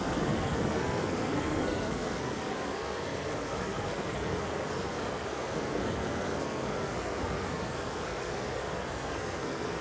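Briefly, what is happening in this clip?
Steady heavy rain of a thunderstorm, a continuous rushing hiss that swells slightly a couple of times.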